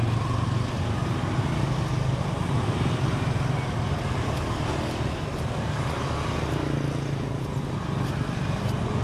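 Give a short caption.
Steady road traffic noise of passing motor vehicles, with a few light clicks.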